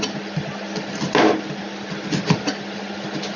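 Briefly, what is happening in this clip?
Kitchen knife cutting down through a peeled wax gourd onto a plastic cutting board.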